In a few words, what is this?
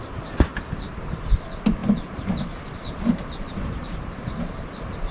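bird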